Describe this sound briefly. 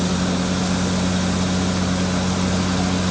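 Tata SE 1613 tipper truck's diesel engine running steadily at low revs as the loaded truck creeps along.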